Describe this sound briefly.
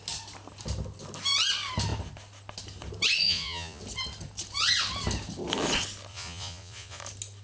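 Small dogs playing on a wooden floor, with several short bursts of high-pitched, gliding squeaks and scattered soft knocks.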